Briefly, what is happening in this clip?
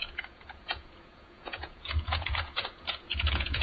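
Typing on a computer keyboard: several quick bursts of keystrokes with short pauses between them.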